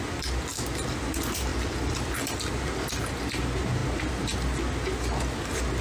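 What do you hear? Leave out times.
Chopsticks clicking and scraping against a ceramic rice bowl in many short, irregular clicks, over a steady low hum.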